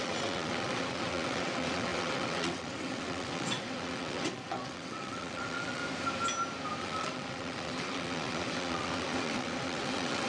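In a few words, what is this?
CNC machine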